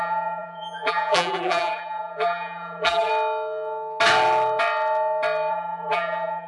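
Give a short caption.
Church tower bells rung by hand in a repique, the clappers struck against the bells, not swung.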